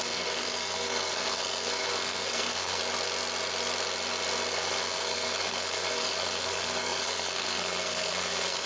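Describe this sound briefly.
Brand-new Case IH P85 four-cylinder diesel irrigation engine running steadily under load as it drives its irrigation well pump, with a strong steady tone.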